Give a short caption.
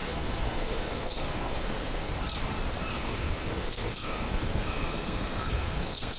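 Crickets trilling in a steady, high, unbroken chorus.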